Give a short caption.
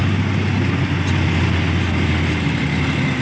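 Heavy diesel engines of mine tipper trucks and a bulldozer running steadily as a low hum.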